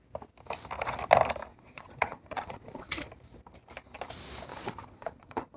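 Irregular clicks, knocks and rustling from things being handled and moved about, with a louder rustle about one and a half seconds in.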